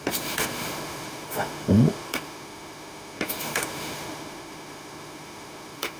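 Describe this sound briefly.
Computer mouse and keyboard clicks: about ten sharp, faint clicks at irregular intervals.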